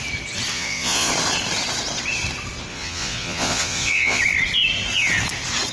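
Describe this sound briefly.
Brief crackles and rustles of a woven plastic sack being handled, with footsteps on dry grass.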